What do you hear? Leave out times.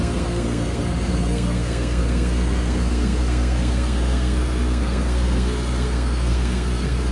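Motorboat underway at speed: a steady engine drone mixed with wind and water rushing past the hull.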